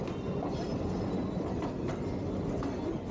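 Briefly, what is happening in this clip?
Electric suburban multiple-unit trains running side by side at speed.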